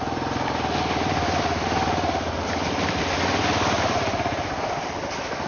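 Motorcycle engine running steadily under way, heard from the rider's seat, with a steady rushing noise over it.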